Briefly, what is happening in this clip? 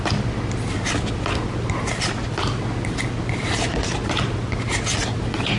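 Pokémon trading cards being flipped through by hand, one at a time: faint, irregular soft clicks and slides of card stock against card stock.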